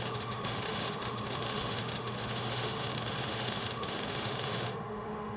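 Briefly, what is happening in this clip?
MIG welding arc crackling as rebar is tacked onto quarter-inch steel U-channel, over a steady hum. Two runs of welding.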